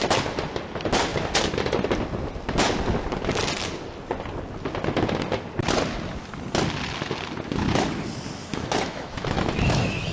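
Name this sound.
fireworks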